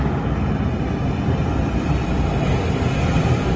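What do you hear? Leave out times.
Soundtrack of crashing ocean surf played loud over loudspeakers in an immersive wave-projection room.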